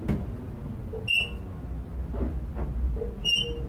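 Two brief, high-pitched, whistle-like squeaks about two seconds apart, over low background hiss.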